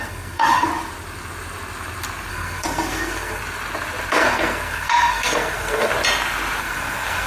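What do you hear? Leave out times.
A utensil stirring chicken in a pan of frying curry masala.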